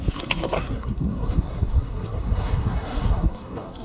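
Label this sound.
wind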